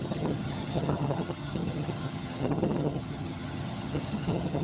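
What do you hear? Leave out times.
A fishing boat's engine running steadily with a constant drone, under irregular bumps and thuds of crew working through a deck load of fish.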